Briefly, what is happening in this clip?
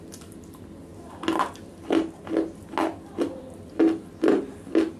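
Close-miked chewing of wet black slate pieces.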